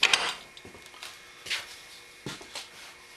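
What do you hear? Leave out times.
A few sharp metallic clinks and knocks.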